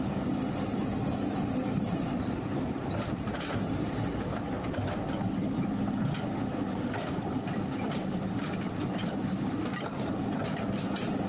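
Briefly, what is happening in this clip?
Heavy diesel machinery running steadily: a dump truck and a Hitachi hydraulic excavator, with scattered clanks and knocks.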